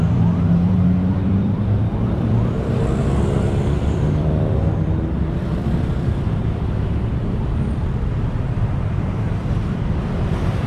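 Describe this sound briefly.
Steady road traffic of cars and motorbikes passing.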